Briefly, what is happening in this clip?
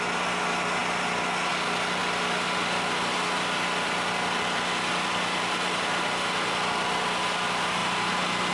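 Generator engine running at a steady speed with almost no electrical load on it, an even hum with a strong low tone and no change in pitch.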